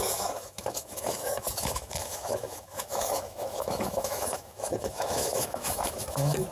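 A rubber fan belt being worked by hand around the fan blades of a Kioti CK3510 tractor as the fan is turned, making irregular scraping, rubbing and clicking.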